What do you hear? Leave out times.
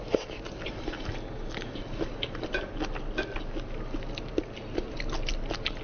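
Close-miked eating sounds: biting into and chewing whole raw soy-sauce-marinated shrimp, with wet smacking and crunching of the shells as many small clicks and crackles.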